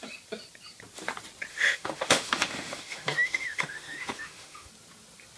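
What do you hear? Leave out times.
Paper gift bag rustling and scraping on carpet as a cat struggles with its head stuck inside it: scattered short scuffs and crinkles with brief pauses.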